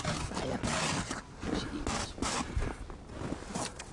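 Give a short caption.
Footsteps in snow: an irregular series of short crunches.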